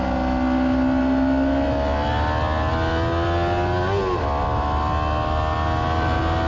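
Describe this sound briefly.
Sport motorcycle engine running hard on a racetrack, heard from an onboard camera with wind rushing over the microphone. Its note holds nearly steady with a slight rise for most of the stretch.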